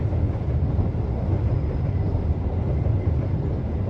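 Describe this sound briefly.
Coal train of open hopper wagons rolling steadily past behind a pair of CC205 diesel locomotives, a continuous deep rumble of wheels on rail with some clickety-clack.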